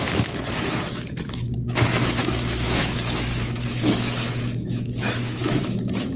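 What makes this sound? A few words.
plastic bag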